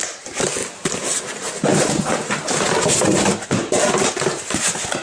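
Corrugated cardboard mailer box being opened by hand: flaps scraping and rustling, with a string of small knocks and taps as a cardboard backboard is slid out and laid down.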